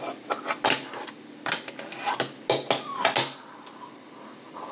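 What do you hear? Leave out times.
ReVive wooden fingerboard deck clacking on a wooden tabletop and metal rail: a long run of sharp, irregular pops and landings from kickflips and slides.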